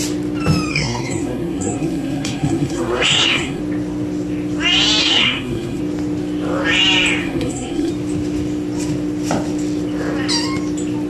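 Kitten meowing: three loud, rising-then-falling meows about two seconds apart in the middle, with fainter high calls near the start and near the end.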